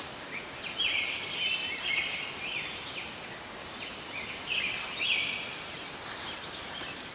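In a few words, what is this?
birds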